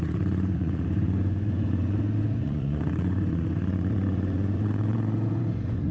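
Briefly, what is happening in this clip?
Indian Springfield Dark Horse motorcycle's Thunder Stroke 111 V-twin engine under way.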